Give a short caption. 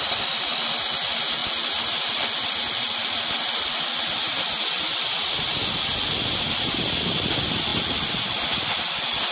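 X2 CNC mini mill running an end mill through MDF: a steady, loud high hiss with a high-pitched whine from the spindle and cutter.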